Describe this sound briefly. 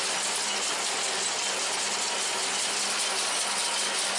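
John Deere 336 small square baler running steadily as it picks up and bales hay, a loud continuous mechanical noise, with the John Deere 3020 tractor's engine running under it.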